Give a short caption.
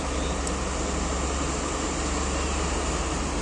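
Heavy diesel engines idling: a steady low rumble with an even hiss of noise over it.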